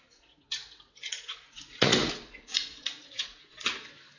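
Macaroni and cheese being spooned from a plastic takeout container onto a plate: a string of short plops and scrapes, the loudest about two seconds in.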